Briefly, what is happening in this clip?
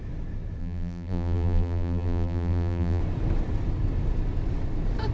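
Road and engine noise of a vehicle driving on a highway, heard from inside the cabin.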